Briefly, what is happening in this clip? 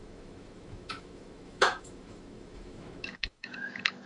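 A quiet room with a few faint, scattered clicks and light knocks, like small objects being handled on a table.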